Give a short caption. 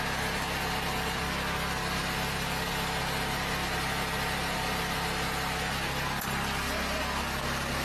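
The engine of a 13-horsepower high-pressure sewer jetter runs steadily, with a few sharp clinks.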